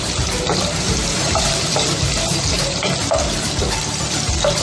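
Garlic and sliced onion sizzling in oil in a nonstick pot, stirred with a wooden spatula that clacks and scrapes against the pot several times. The loudest knock comes a little past three seconds in.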